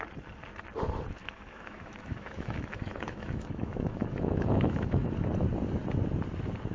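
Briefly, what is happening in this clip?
Mountain bike ridden over rough trail: tyres rumbling and the bike rattling over bumps.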